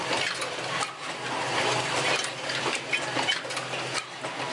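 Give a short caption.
Automatic micro switch assembly machine running.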